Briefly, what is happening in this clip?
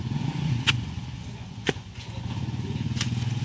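A low engine hum runs steadily throughout, with sharp knocks and clicks at irregular intervals from a long blade stabbing into soil to dig a hole.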